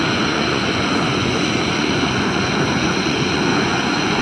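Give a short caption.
Jobsworth X3 gas stove burner running with a steady roaring hiss under a pot of water.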